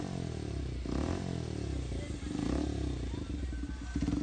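Bajaj Pulsar 125's single-cylinder engine revved through an aftermarket Akrapovic-branded slip-on silencer, the exhaust note rising and falling in pitch with each blip of the throttle.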